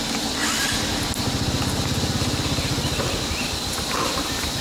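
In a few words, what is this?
vehicle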